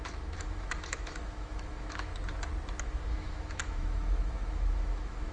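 Typing on a computer keyboard: separate key clicks at an uneven pace, with short pauses between them.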